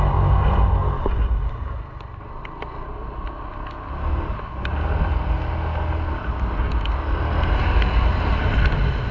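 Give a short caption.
Motorcycle engine running, with wind noise on the microphone and tyre hiss on a wet road.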